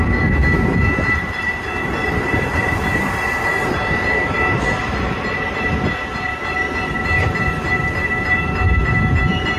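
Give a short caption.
Metra bilevel commuter train rolling past and away.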